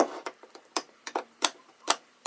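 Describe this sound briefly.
Metal dowelling jig's indexing slide clicking into its detent grooves as it is moved.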